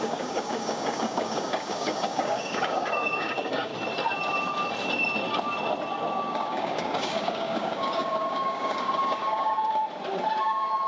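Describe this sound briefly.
Narrow-gauge 4-4-0T steam tank locomotive working a train past at close range, its even exhaust beats growing louder as it approaches.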